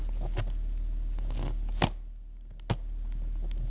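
Hands handling objects close to the microphone: scattered soft rustles and knocks, with a sharp click about two seconds in and another near three seconds. A steady low electrical hum runs underneath.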